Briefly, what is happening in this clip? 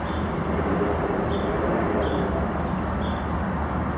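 Small birds chirping.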